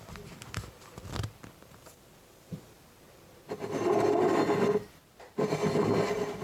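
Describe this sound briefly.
Ceramic mug scraped across a countertop as it is turned by hand.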